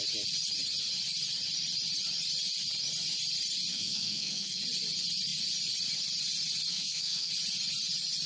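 A steady, high-pitched hiss, like insects buzzing in the lakeside trees, running on without a break.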